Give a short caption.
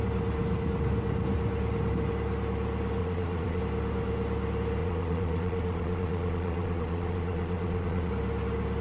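A narrowboat's engine running steadily while under way at cruising pace, a constant hum with a strong steady tone.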